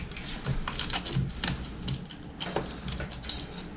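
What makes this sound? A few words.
saw chain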